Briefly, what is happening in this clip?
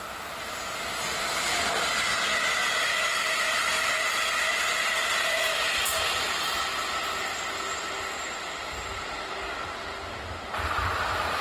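NS Sprinter Lighttrain electric multiple unit passing at speed.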